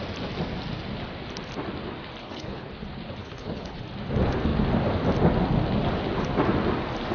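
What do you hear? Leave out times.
Thunder over steady heavy rain.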